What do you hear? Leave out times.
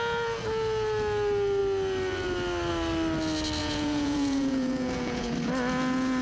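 Racing motorcycle engine running hard on track.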